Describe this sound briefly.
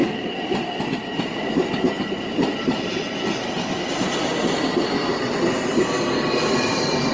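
Long Island Rail Road electric train running past on the rails with a rapid clickety-clack of wheels over the joints.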